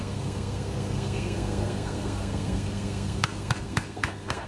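Water splashing from hoses into carp holding tubs under a steady low hum. About three and a half seconds in, a fishmonger's knife strikes the carp on the cutting board in about six quick sharp knocks, roughly four a second.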